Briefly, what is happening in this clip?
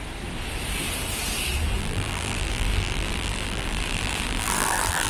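City street ambience.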